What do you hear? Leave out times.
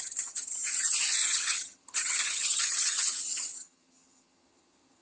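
Homemade RC drift car driven in short bursts on a tile floor: a high-pitched noise from its motor and tyres scrubbing on the tile.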